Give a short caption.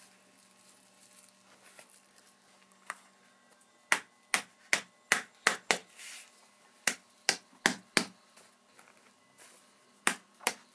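Small cobbler's hammer tapping the edge of an insole down onto a plastic shoe last.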